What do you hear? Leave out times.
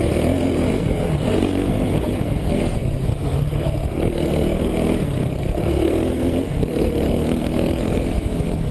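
Dirt bike engine running under a rider on a trail, its pitch climbing and dropping several times as the throttle is opened and closed.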